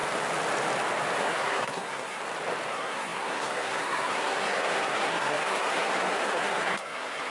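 Wind rushing steadily through a snowy spruce forest during a snowfall, an even hiss that shifts abruptly in level twice.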